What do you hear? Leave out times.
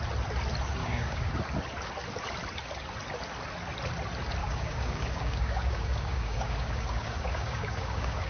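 Shallow stony creek flowing, a steady rush of water with a low rumble underneath.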